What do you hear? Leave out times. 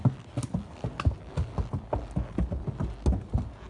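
Hooves of two walking horses knocking on the boards of a wooden plank footbridge.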